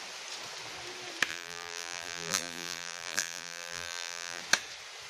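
Four short, sharp knocks spaced about a second apart over a steady faint background hiss.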